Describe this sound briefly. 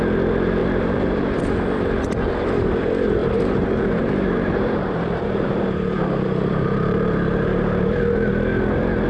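KTM RC200 motorcycle's single-cylinder four-stroke engine running continuously while under way, its pitch shifting up and down with throttle and gear changes.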